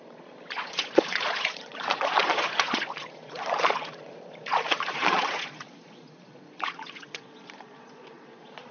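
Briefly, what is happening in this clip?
Splashing in shallow muddy water in several separate bursts with quieter gaps between, as someone wades and grabs a large armored catfish by hand.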